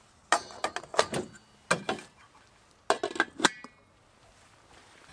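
Metal clinks and clatter as the Omnia stovetop oven is assembled on a portable gas stove: the cake mould goes into the stainless steel base and the lid is set on, in three short bursts of clinks with brief ringing. A faint steady hiss sets in near the end.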